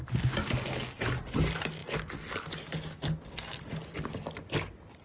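Thick purple slime with foam beads being squeezed, kneaded and stretched by hand, giving a dense run of irregular crackles and squishy pops. It goes quieter for a moment, then a few loud pops come near the end.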